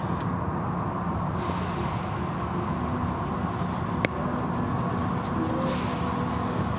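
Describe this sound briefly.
Automatic tunnel car wash heard from inside the car: a steady, dense rumble of wash machinery and water spraying on the car.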